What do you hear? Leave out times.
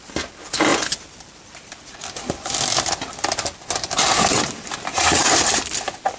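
Handling noise: scattered rustles on a paper towel and a sharp click as the monitor power board's wiring-harness cable is handled.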